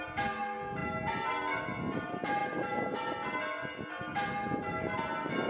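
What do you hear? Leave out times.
A ring of six English church bells, tenor 8-3-22 cwt tuned to G, in change ringing, heard from outside the tower: strike follows strike in an even, steady rhythm.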